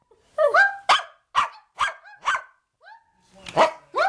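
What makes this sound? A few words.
dog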